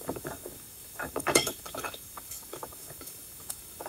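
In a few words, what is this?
metal parts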